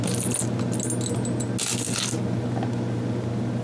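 Small metal charms and beads clinking as a hand rummages through a compartment tray, in two short bursts, about half a second in and a louder one about two seconds in.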